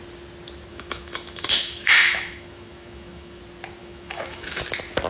Sound effects > Human sounds and actions
FOLYHand snap finger MPA FCS2
snap, chasquido